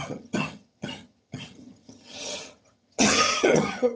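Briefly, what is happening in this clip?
Hangover morning coughing fit after a night of beer.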